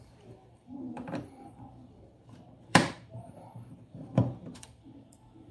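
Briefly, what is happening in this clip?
Scattered sharp clicks and taps of a small screwdriver working the tiny screws out of the bottom edge of a flat-screen TV's panel frame, about six in all.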